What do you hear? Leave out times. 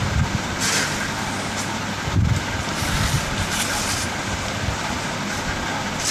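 Pencil lines being drawn along a plastic ruler on paper.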